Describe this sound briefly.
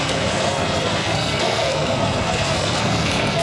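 Heavy military vehicles driving by with their engines running.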